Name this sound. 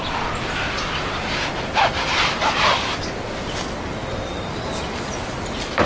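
paintbrush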